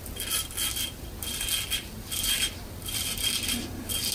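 Freshly sharpened Hults Bruk axe blade shaving a lathered beard: a series of about seven short, faint scraping strokes as the edge cuts through the whiskers.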